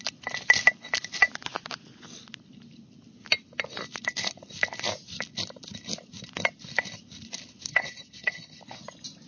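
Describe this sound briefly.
Stone roller crushing and rolling dry-roasted whole spices on a grooved stone grinding slab (pata-varvanta): a quick, irregular run of knocks and crunches, stone on stone.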